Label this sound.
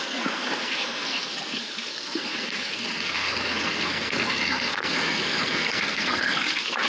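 stream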